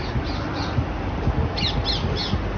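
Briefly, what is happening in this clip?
High, bird-like squawking calls in a few quick runs of three or four, over a steady hubbub of background noise, with one sharp click just before the last run.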